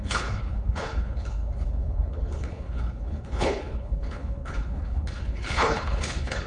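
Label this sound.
vinyl peeling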